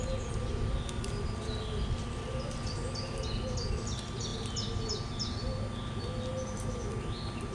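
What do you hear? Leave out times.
Doves cooing, a low arched coo repeated again and again, while small birds chirp in quick runs of high notes. A steady low rumble runs underneath.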